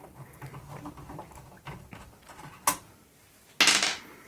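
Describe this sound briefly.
Small screwdriver backing self-tapping screws out of the Neutrik XLR connectors on a metal DAC chassis.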